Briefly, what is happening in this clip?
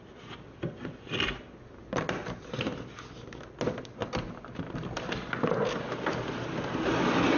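Cardboard figure box handled on a wooden table: scattered knocks and rubs as it is turned and lifted, growing into busier sliding and scraping.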